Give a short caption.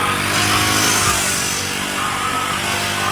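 Small vintage tractor engine running steadily at low speed as it pulls a parade float.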